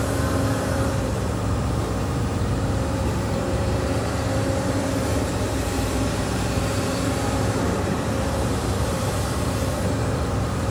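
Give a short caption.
Case CX210D excavator's diesel engine running steadily under working load, with a constant hum as the boom and bucket move.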